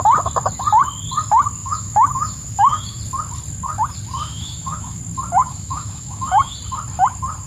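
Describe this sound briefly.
White-breasted waterhen (ruak-ruak) calling.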